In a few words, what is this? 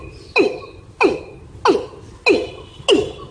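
watercock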